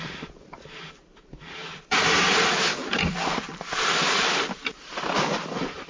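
A heavy wooden plank door of a log cabin being pulled open and stepped through, with several bursts of scraping, crunching and rustling from the door, boots in snow and clothing, and one sharp wooden knock about halfway through.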